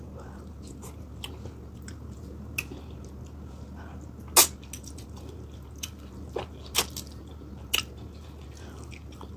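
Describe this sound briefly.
Close-miked chewing and wet mouth sounds of a person eating fufu with vegetable soup. Scattered sharp smacks and clicks come at irregular times over a steady low hum.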